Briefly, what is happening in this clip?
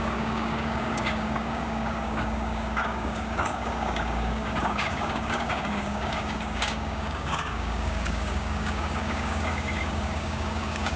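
Volvo EC210BLC excavator's diesel engine running steadily under digging load with a constant hum, over which come scattered knocks and cracks as the bucket works soil and debris.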